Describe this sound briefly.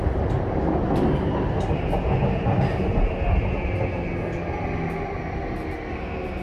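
Cabin running noise of a JR East E235 series motor car with a Mitsubishi full-SiC VVVF inverter: steady wheel-and-rail rumble with scattered sharp wheel clicks.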